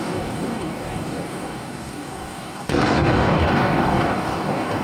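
An aerial firework shell bursting: one sharp, loud bang about three seconds in, followed by a rolling echo that slowly dies away. Before it there is only a low outdoor background hum.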